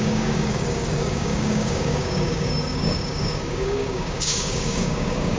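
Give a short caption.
Interior of an Ikarus 127V city bus under way.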